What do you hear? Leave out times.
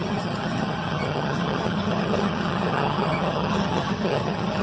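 Open-top coal cars of a CSX coal train rolling past close by: a steady, unbroken noise of steel wheels running on the rails.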